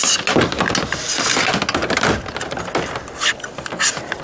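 Irregular scraping, rustling and light clicking of solar panel cables being pushed and pulled through a plastic roof cable-entry gland by hand.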